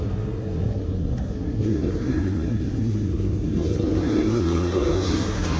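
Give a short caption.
Gas Gas EC300 supermoto's single-cylinder engine pulling hard through the gears: its pitch climbs, drops at each upshift and climbs again, several times over.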